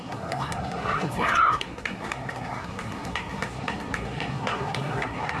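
Children's high voices calling out and chattering, loudest about a half to one and a half seconds in, over scattered short sharp knocks and a steady low hum.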